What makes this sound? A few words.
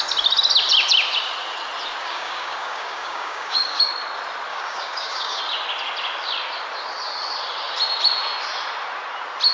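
bird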